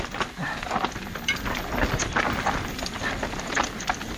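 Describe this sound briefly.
Mountain bike riding down a rough dirt trail: tyres crunching over stones and roots while the bike clatters and rattles in quick irregular knocks, over a steady low rumble.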